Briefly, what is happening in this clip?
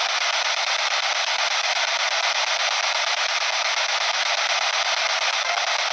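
P-SB7 spirit box sweeping through radio stations, giving a steady hiss of radio static from its small speaker.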